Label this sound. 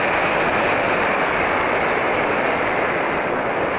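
RC plane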